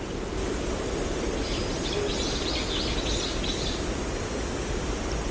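Steady background ambience, an even rushing noise, with a brief run of high chirps about one and a half seconds in.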